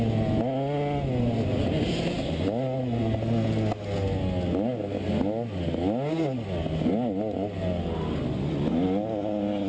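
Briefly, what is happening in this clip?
KTM 125 SX two-stroke motocross bike's engine revving hard, its pitch climbing in repeated sweeps as the rider accelerates through the gears and dropping back between them, heard from a helmet-mounted camera.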